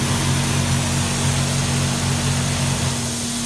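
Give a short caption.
Nail collating machine running, which joins nails into a wire-held strip: a steady machine hum with a constant tone over an even hiss.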